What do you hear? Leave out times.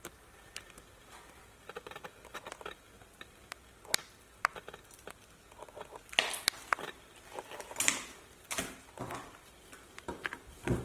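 Homemade green slime being stretched and handled over a ceramic dish.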